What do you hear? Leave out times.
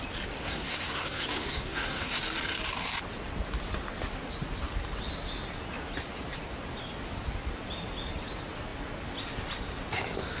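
Songbirds chirping over outdoor ambience.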